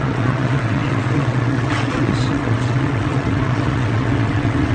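A steady low mechanical hum, with a couple of faint light taps about halfway through.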